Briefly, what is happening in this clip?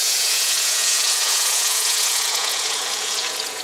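Water poured from a jug into a pot of hot chili-oil hotpot base.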